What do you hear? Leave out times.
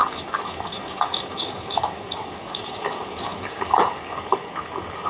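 Golden retriever puppy eating dry puppy food from a bowl.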